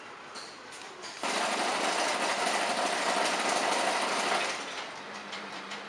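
A machine running with a dense, steady mechanical noise that starts suddenly about a second in and eases off near the end, leaving a low steady hum.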